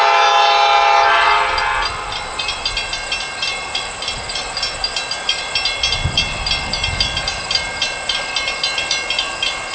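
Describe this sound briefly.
EMD diesel locomotive's multi-chime air horn sounding the grade-crossing signal: two long blasts, a short one and a final long one, the standard warning for a road crossing.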